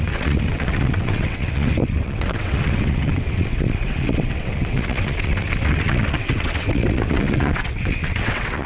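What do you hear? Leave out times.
Mountain bike descending a rough dirt singletrack, its tyres, frame and drivetrain rattling over stones and roots in a stream of short knocks, under steady loud wind buffeting on the camera microphone.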